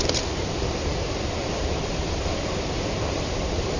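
Steady rush of a flowing stream. A brief clatter of clicks right at the start, the landed fish flapping on the pebbles.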